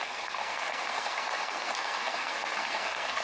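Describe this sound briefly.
Audience applauding.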